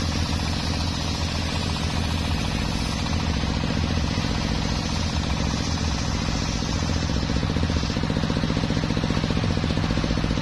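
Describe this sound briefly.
Engine-driven circular sawmill blade ripping a teak log, a loud steady whine and rasp of the saw in the wood over the drone of its power unit, with no pauses.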